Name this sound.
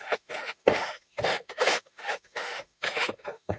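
concrete screeding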